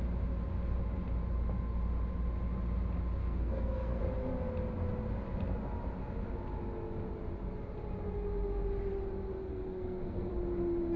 Da'an District, Taipei - Wenshan Line (Taipei Metro)
from Zhongxiao Fuxing Station to Liuzhangli Station, Sony PCM D50 + Soundman OKM II